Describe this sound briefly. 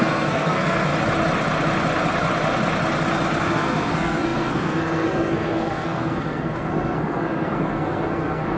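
Vehicle engine running steadily with tyre and road noise on a dirt road.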